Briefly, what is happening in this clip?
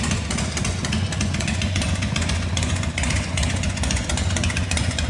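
Big Dog K-9 chopper's S&S V-twin engine idling steadily through its chrome dual exhaust pipes.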